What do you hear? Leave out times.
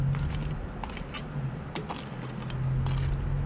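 A long perforated metal skimmer spoon clinks and scrapes against a large metal stock pot while stirring crawfish in the water, giving many short, sharp metallic clicks. A low rumble comes and goes underneath.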